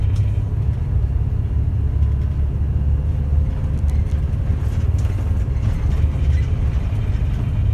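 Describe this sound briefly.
Route bus running along a road, heard from inside the cabin at the front: a steady low rumble of engine and road noise.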